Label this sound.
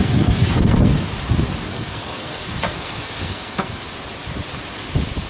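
wind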